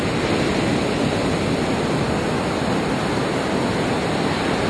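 Ocean surf breaking on a sandy beach, with wind on the microphone: a steady, even rush.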